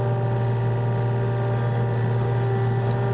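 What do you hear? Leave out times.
Yanmar VIO35 mini excavator's diesel engine running steadily, close up from the operator's seat.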